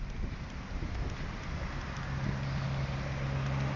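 Wind buffeting the microphone in a breeze, with a steady low hum joining about halfway through.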